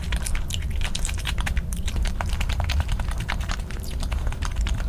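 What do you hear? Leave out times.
Close-up eating sounds: chewing and crunching, with many small sharp clicks and taps scattered throughout.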